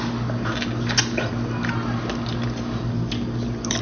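Pineberries being bitten into and chewed: faint, soft mouth clicks a few times over a steady low hum.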